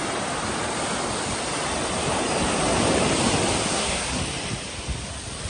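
Black Sea surf: waves breaking and washing up a sandy beach. The rush swells to its loudest about two to three seconds in, then eases off.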